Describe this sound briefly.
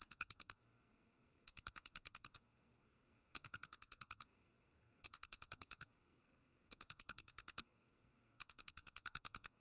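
Male Loxoblemmus doenitzi (모대가리귀뚜라미) cricket singing at 29 °C.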